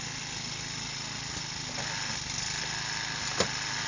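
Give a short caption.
Engine of a hydraulic rescue-tool power unit running steadily while a hydraulic spreader is forced between a car's front wing and door.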